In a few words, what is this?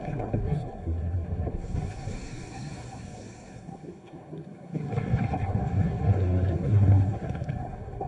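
scuba regulator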